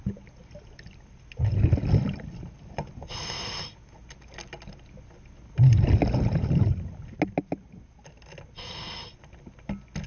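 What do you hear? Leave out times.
A scuba diver breathing through a regulator underwater.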